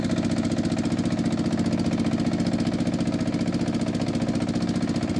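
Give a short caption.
A boat's motor running steadily, heard from on board.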